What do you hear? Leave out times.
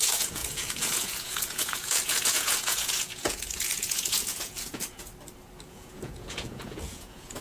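Handling noise from plastic top loaders and cards.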